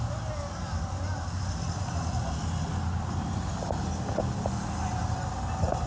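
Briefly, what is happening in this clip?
Steady low rumble of busy city road traffic, buses and cars passing.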